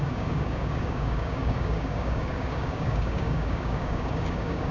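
Steady low rumbling background noise with no distinct events, only a few faint ticks.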